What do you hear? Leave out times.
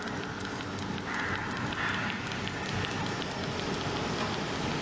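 Automatic TIG seam welding machine running during a weld.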